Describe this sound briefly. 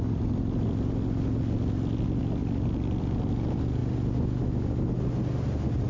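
A motor vehicle's engine running steadily at cruising speed, a constant drone under a wash of travel noise.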